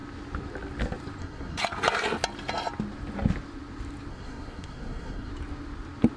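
Steel serving spoon scraping and clinking as chicken pieces are scooped out and served onto a banana leaf, busiest about one and a half to two and a half seconds in, with a single sharp knock near the end.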